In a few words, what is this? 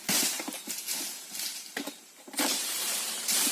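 harvesting sickle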